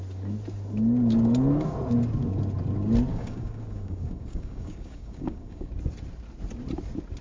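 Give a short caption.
Ford Fiesta ST's 1.6-litre turbocharged four-cylinder engine pulling up a dirt road, heard from inside the cabin. The engine note rises in pitch several times and drops back between, over steady tyre and gravel noise with scattered small clicks.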